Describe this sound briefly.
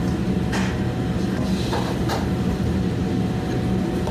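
Steady low machine hum of restaurant kitchen equipment, with a few light knocks and clicks scattered through it.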